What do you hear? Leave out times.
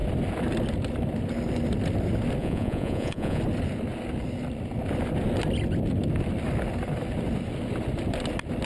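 Ibis Mojo HD mountain bike riding down a dirt trail: steady tyre rumble and wind rush over the microphone.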